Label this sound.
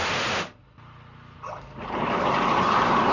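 pressure washer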